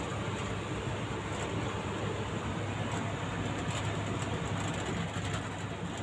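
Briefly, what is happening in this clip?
Steady engine and road noise inside a moving vehicle's cabin.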